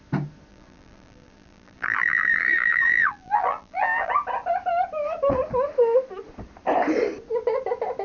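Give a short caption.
A person's voice.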